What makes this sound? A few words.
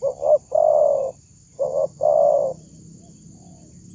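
dove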